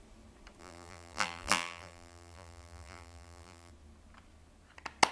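Sharp plastic snaps from a small portable toothbrush sterilizer case as the toothbrush is fitted and the lid clipped shut: two clicks about a second in, two more near the end, the last one the loudest, with light handling ticks between.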